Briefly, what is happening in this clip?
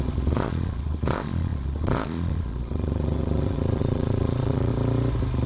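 Motorcycle engine running steadily, with about six brief revs.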